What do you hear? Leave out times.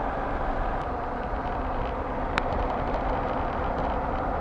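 A vehicle engine running steadily.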